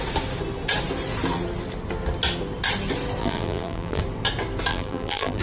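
Steel slotted spoon stirring and scraping minced mutton in a pressure cooker while it is sautéed with ground spices, with about six sharp clanks of the spoon against the pot, irregularly spaced.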